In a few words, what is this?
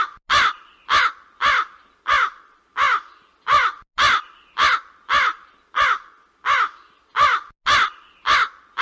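crow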